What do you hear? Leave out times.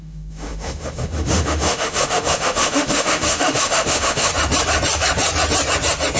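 Fine 20-teeth-per-inch rip saw cutting shallow kerfs into the edge of a wooden board with a gentle touch.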